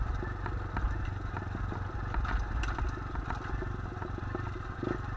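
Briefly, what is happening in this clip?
125cc pit bike's single-cylinder four-stroke engine running as the bike rides along a loose gravel dirt track, with the tyres clattering over stones and wind rumbling on the microphone.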